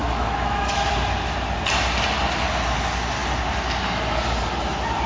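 Indoor ice rink ambience: a steady low hum and noise of the arena, with skates scraping the ice and two sharp clacks of hockey sticks about one and two seconds in.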